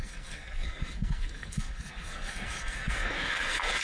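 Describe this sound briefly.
Shallow sea water splashing and lapping against a small boat's hull while the fouled side is scrubbed with a metal-shaving scouring pad, with scattered low bumps.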